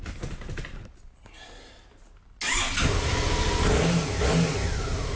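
A Suzuki V-Strom 650 XT's V-twin engine is started and catches suddenly about two seconds in, then keeps running.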